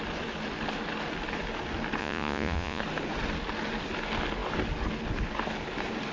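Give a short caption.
Mountain bike riding over a dirt trail: a steady rushing noise of knobby tyres rolling on sandy dirt and the bike rattling, with wind buffeting the bike-mounted camera's microphone.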